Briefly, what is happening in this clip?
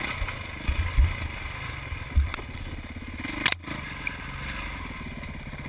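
Off-road motorcycle ridden over a rocky trail, its engine revving up and down with the throttle, along with rumbling and scraping from the rough ground.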